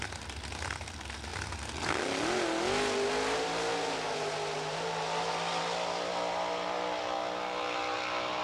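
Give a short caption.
Drag-racing doorslammer car engines at full throttle.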